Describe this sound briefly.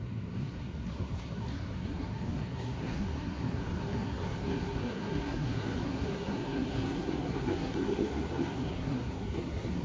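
JR 209 series 2200 'B.B.BASE' electric train running along a station platform: a steady rumble of wheels on rail that grows louder as the cars come close.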